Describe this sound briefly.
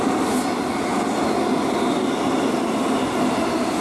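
Queensland Rail electric multiple-unit commuter train passing close along the platform.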